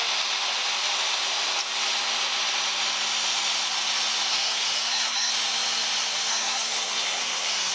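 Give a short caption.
Helicopter flying overhead: a steady loud turbine and rotor roar with a strong hiss.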